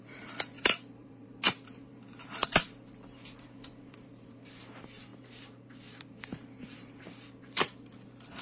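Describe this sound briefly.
The cloth focal-plane shutter of a FED-4 rangefinder camera is fired and cocked again and again during a shutter-curtain repair. There are about eight sharp shutter clicks in two groups, with smaller ratcheting clicks from the wind knob between them.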